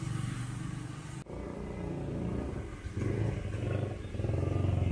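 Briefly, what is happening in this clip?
Passing road traffic: motorcycle and car engines running.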